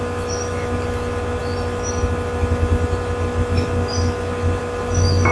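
Steady background hum with several evenly spaced tones, and faint short high-pitched chirps now and then.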